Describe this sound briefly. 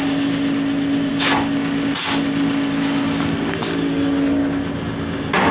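Steady mechanical hum of the rail car's equipment in a small stainless-steel train restroom, with scattered knocks and clicks from fittings being handled.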